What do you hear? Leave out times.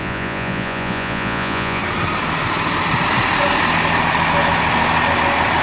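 Two coupled GWR Class 165 Turbo diesel multiple units pulling into the platform, their diesel engines running under the rumble of wheels on the rails. The sound grows steadily louder as the cars draw alongside.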